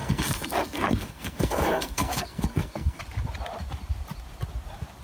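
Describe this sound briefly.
Hoofbeats of a young Trakehner mare galloping and bucking on a soft dirt round-pen surface.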